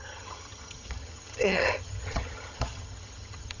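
A quiet pause between sung lines, broken by one short, noisy intake of breath from a man about one and a half seconds in, and a couple of faint clicks.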